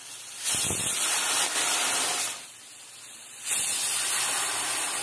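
Aluminium pressure cooker whistling: its weighted valve lifts and lets off steam in two hissing blasts, each a little under two seconds long, about a second apart. The cooker is cooking rice and has come up to pressure.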